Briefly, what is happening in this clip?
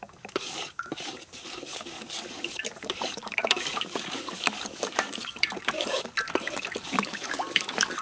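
Cooking oil poured from a bottle into a hot wok, trickling and crackling.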